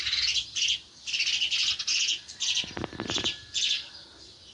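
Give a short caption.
House sparrows chirping in a flock.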